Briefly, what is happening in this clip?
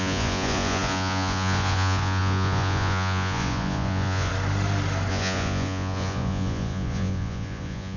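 Lawn mower engine running steadily under cutting load while mowing wet grass, with a rushing noise that swells and fades several times.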